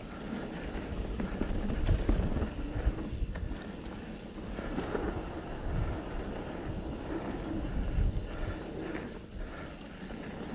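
Wind rushing over the microphone of a camera on a mountain bike descending a dirt trail, with the tyres rolling on dirt and occasional knocks as the bike goes over bumps.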